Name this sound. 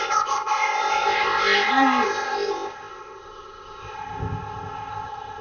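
truck horn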